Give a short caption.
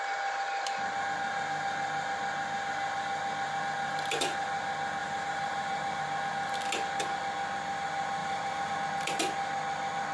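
Roco H0-scale model of a PKP ST44 diesel locomotive running slowly.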